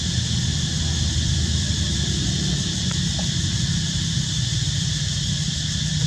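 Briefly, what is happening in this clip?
A steady, high-pitched drone of insects calling together, unchanging throughout, over a low rumble.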